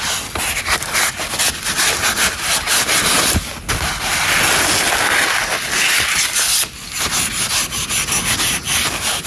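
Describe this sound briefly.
Paper towel rustling and rubbing over a carved black walnut handle as a finish from a tin is wiped on, in irregular scrubbing strokes with brief pauses.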